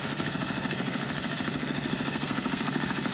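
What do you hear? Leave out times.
Brother PR655 six-needle embroidery machine stitching.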